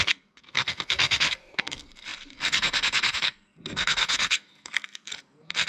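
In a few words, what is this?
sandpaper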